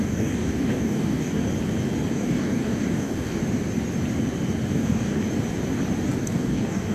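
Steady, even low rumbling noise with no rhythm or change, and a faint high steady whine above it.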